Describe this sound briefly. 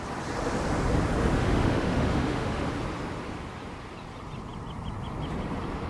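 Ocean waves.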